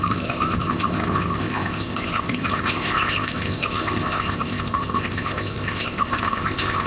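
Aquarium water trickling and dripping with a steady, irregular bubbling patter, as from the tank's filter running.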